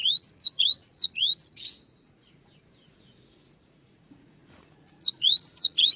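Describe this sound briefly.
Cinereous tit singing.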